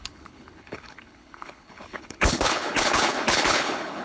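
Six shots from an AR-style rifle, fired in three quick pairs over about a second and a half starting halfway through: a zipper drill, two to the pelvis, two to the chest and two to the head. The shots echo off, preceded by a few faint clicks.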